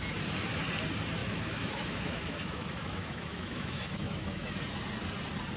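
Steady outdoor background noise: a constant low rumble with a hiss over it, and a few faint short clicks about two and four seconds in.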